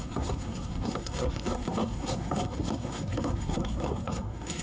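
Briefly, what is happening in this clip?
Hand socket ratchet clicking in short, irregular runs while undoing a bolt on a car's air filter housing.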